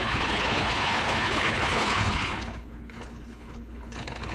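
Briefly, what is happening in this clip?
Lionel 671 turbine model locomotive running on three-rail O-gauge track, its motor and wheels making a steady rumble.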